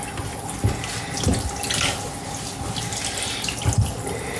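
Kitchen tap running steadily into a sink while a whole raw fish is cleaned under it with a knife. A few soft thuds come as the knife and fish are handled against the tray.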